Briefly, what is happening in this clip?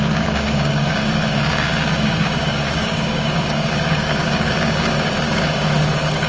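Single-engine light aircraft's piston engine and propeller droning steadily in cruise, heard inside the cockpit.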